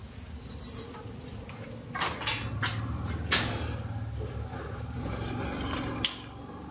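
Computer hardware being handled: plastic and metal parts knocking and clattering in a few sharp strikes, the loudest about three seconds in, over a steady low hum.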